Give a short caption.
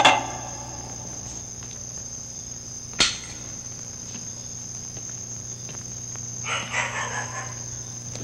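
Crickets chirring in one steady high trill, over a low hum, with a few sharp clicks and knocks and two short scuffing noises.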